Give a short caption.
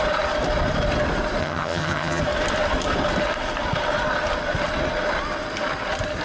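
Fat-tyre bicycle rolling over a bumpy grassy dirt path.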